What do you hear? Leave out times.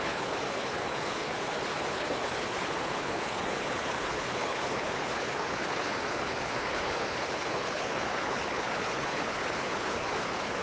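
Steady rushing of a mountain stream.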